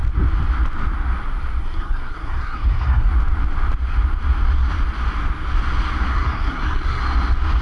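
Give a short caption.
Wind buffeting an action camera's microphone during a fast run down a groomed ski slope, with the steady scraping hiss of edges sliding on packed snow.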